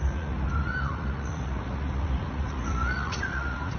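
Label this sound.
bird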